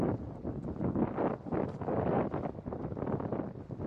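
Wind buffeting the camera's microphone in uneven gusts, a rumbling rush that swells and drops every fraction of a second.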